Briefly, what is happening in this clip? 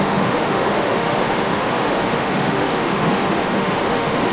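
Steady, even hiss with no other sound: the background noise of the narration microphone and recording.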